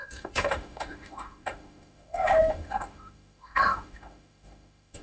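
Baby monkey sucking on a milk bottle's rubber teat: a scatter of sharp wet clicks and smacks, with two brief pitched sounds about two and three and a half seconds in.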